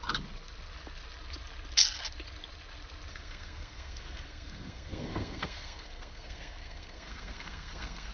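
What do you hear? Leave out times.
Cooking in a pan: scattered clicks and knocks of a utensil against the pan.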